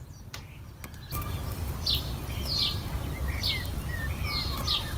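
Small birds chirping in the background: a run of short, quick, falling chirps, about two a second, starting about two seconds in over low ambient noise.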